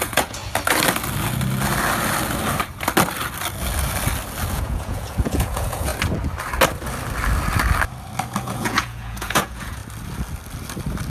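Skateboard wheels rolling on concrete, broken by sharp clacks of the board's tail popping and the deck hitting the ground, several times.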